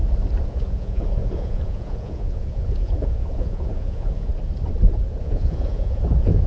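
Wind rumbling on the microphone aboard a small boat at anchor, with a few light knocks, the clearest about five and six and a half seconds in.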